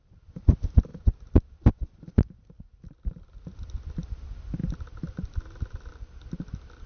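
Dull thumps, two or three a second, of the camera being handled while it is carried on foot, then a low steady rumble with light scratching and clicking as puppies dig in the soil and stones of a garden bed.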